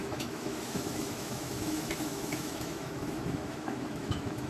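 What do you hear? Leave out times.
Chopsticks clicking and tapping against bowls, a handful of short sharp clicks, over a steady mechanical hum.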